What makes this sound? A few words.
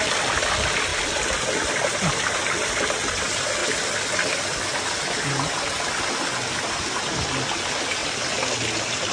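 stream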